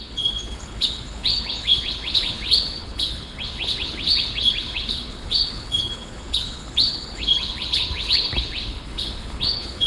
水上, Puli Township, Nantou County - Birds singing
Birds singing, Next to the woods